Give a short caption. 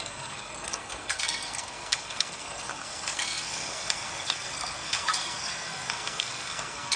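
Automatic aluminum tube filling and folding machine running, a steady mechanical noise with frequent short metallic clicks and knocks.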